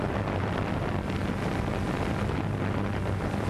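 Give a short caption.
Multirotor drone's motors and propellers buzzing steadily in flight, heard from the onboard camera, with a constant low hum and wind buffeting the microphone.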